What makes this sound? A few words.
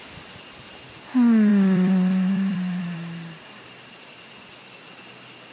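humming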